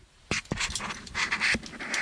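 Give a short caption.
Climbing gear clinking and rattling: aluminium carabiners and other hardware on a trad rack, knocking together as they are handled, with short rasping noises in between.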